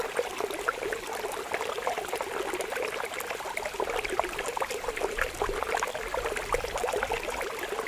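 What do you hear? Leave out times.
Water running steadily through a channel cut in a mud bank and spilling into a fish-trap pit, a continuous rushing and splashing with many small spatters.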